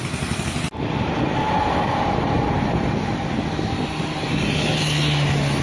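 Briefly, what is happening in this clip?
City traffic at night as picked up by a smartphone's microphone: steady road noise of cars and buses moving past.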